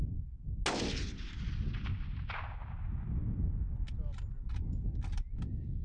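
A single hunting rifle shot about half a second in, its report rolling away over a couple of seconds, with a second, fainter crack about a second and a half later. A few sharp clicks follow near the end, over a steady low rumble of wind on the microphone.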